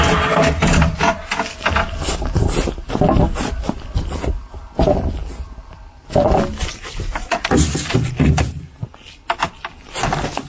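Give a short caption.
Irregular knocks, thunks and rustles from plastic refrigerator parts, wiring and the camera being handled during disassembly.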